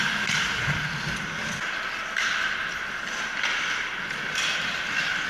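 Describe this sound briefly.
Ice hockey play at close range: skates scraping and carving the ice, with a few sharp clacks and knocks of sticks and puck.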